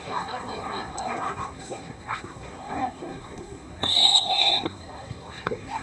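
Indistinct shouts and calls from players and spectators across the field, with one short, shrill whistle blast about three and a half seconds in, the loudest sound, typical of a referee stopping play.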